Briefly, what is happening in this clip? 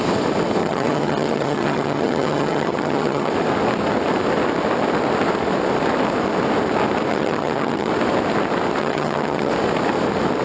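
Electric RC plane's 2200KV Turnigy brushless motor and propeller, heard from the camera on the plane itself.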